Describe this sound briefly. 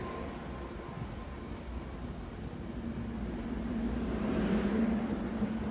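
Bombardier push-pull coaches of a SEPTA Regional Rail train rolling past at low speed.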